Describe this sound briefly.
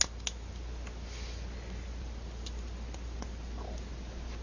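Plastic LEGO Technic pins snapping into liftarm holes as they are pushed in by hand.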